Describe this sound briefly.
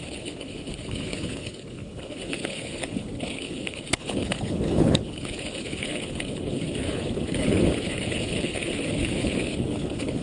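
Mountain bike running fast down a dirt trail, heard from a chest-mounted action camera: a steady rumble of tyres over dirt and rocks mixed with wind, with a few sharp knocks and rattles from the bike over bumps.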